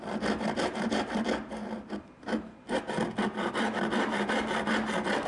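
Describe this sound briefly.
Wood being cut with a long, coarse-toothed handsaw.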